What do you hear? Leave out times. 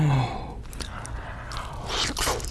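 Close-miked mouth sounds of eating raw seafood dipped in egg yolk.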